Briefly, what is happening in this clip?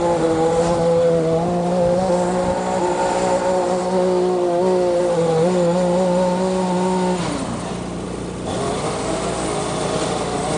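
Small petrol engine of outdoor power equipment running steadily at high speed.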